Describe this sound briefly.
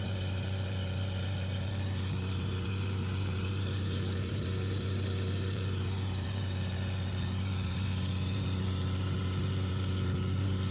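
A loud, steady engine drone holding one pitch throughout, with no revving.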